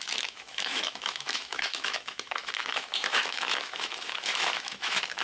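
Crinkling and crackling of sealed plastic chest-seal packets being handled and pushed into a nylon first aid pouch, irregular and continuous.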